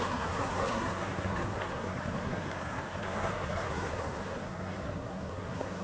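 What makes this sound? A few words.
waves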